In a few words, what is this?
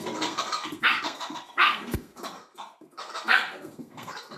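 puppy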